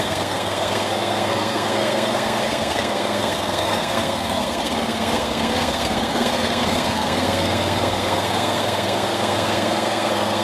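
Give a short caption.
Onan engine of a 1972 Cushman pickup running steadily on a freshly rebuilt carburetor, its speed shifting slightly a couple of times. The owner has messed up the throttle linkage, so stepping on the gas does almost nothing.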